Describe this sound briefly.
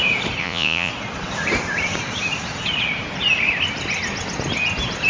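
Wild songbirds singing in short, repeated chirping phrases.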